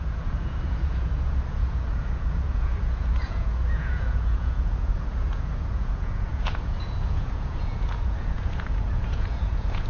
cologne, stadtgarten, weg an spielplatz
stereofeldaufnahmen im september 07 - abends
project: klang raum garten/ sound in public spaces - in & outdoor nearfield recordings